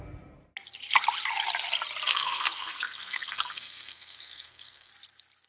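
Liquid pouring and fizzing after a sharp click, fading out near the end.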